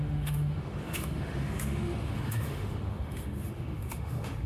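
A person chewing a soft pastry with the mouth closed: scattered wet mouth clicks and smacks over a steady low hum.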